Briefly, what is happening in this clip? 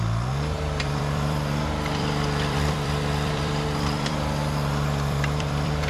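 Diesel mini excavator of about 6,000 lb running while digging a trench.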